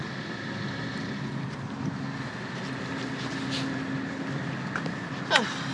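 A steady low mechanical hum, with wind on the microphone. About five seconds in, a short squeak glides quickly downward in pitch.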